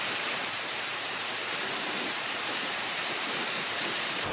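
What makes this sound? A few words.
blowtorch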